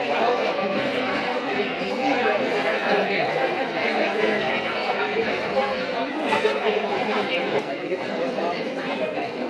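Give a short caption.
Chatter of many people talking at once in a crowded, large indoor hall, with no single voice standing out and no sudden sounds.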